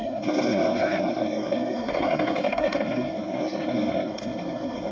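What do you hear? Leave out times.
Heng Long Leopard 2A6 radio-controlled model tank driving.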